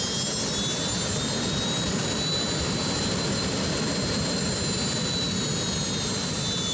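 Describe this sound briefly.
Jet car's turbine engine running at the track, a loud whine of several high tones slowly rising and falling in pitch over the rush of its exhaust.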